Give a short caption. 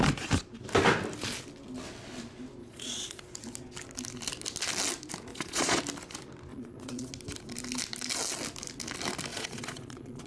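Foil wrappers of 2023 Topps Chrome baseball card packs being torn open and crinkled, in repeated irregular bursts of crackling rustle.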